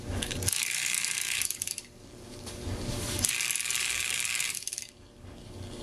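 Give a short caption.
Small electric motors and gear mechanism of a homemade kinetic sculpture running.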